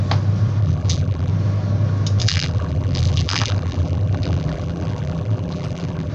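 Short sharp clicks and crinkles of objects being handled, about half a dozen of them at uneven intervals, over a low steady hum that fades out a little after halfway.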